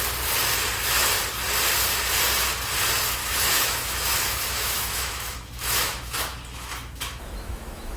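Pleated fabric window blind being raised by hand: a rustling, sliding hiss that swells and fades about once a second, then several short clicks a little past the middle. It goes quieter near the end.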